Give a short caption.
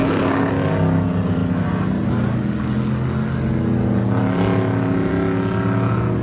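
Pickup truck engine revved again and again, its pitch climbing and falling with each rev.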